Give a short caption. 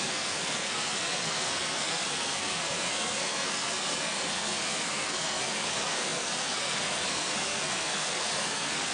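Small forest waterfall pouring into a rock pool, a steady rushing splash of falling water.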